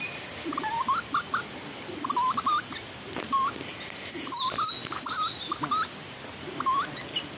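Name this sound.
pheasant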